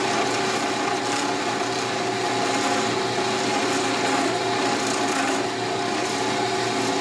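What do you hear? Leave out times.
Wood lathe running with a steady hum while a parting tool takes small cuts from a spinning pen blank of acrylic and maple burl, a continuous scraping hiss. The turner puts a noise in it down to something on the lathe not being tight.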